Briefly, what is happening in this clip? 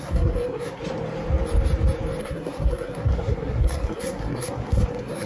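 Pencil sketching on sketchbook paper: short, irregular scratching strokes as lines are laid down, faint, over a low steady hum.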